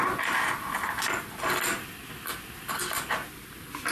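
Small metal spoon lures with treble hooks clicking against a hard tabletop and scale as they are picked up and set down: a string of light, irregular ticks.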